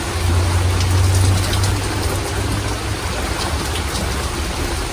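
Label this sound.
rain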